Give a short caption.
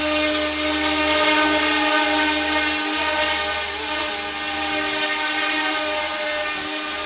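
RC scale AH-64 Apache helicopter's motor and rotors running steadily: a high, constant whine with many overtones that swells and eases slightly in loudness.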